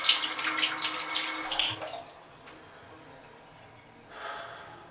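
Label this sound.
water tap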